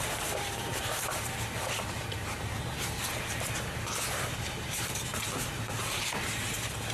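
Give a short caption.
Stiff sketchbook paper rustling and flapping as the pages are leafed through.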